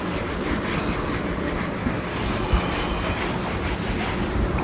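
Blackboard eraser rubbing chalk off a chalkboard in repeated wiping strokes: a steady, scratchy rubbing.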